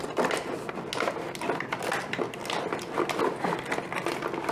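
Cardboard toy box with a clear plastic window crinkling and rustling as it is handled, in irregular crackles.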